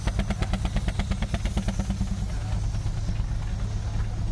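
Steam traction engine working, its exhaust beating fast and evenly at about nine beats a second; a little after two seconds in the beat gives way to a steadier low rumble of a running engine.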